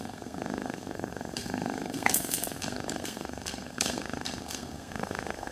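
Kitten purring close to the microphone, a quiet steady rhythmic rumble, with a few brief rustling clicks, the strongest about two and four seconds in.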